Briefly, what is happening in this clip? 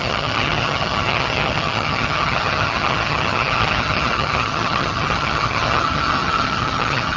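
Vehicle engine running steadily under an even rush of noise, with no clear change in speed.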